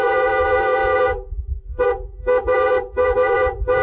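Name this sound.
car horn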